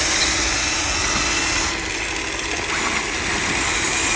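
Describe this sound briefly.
Steady low mechanical hum with a faint constant tone, like a motor running.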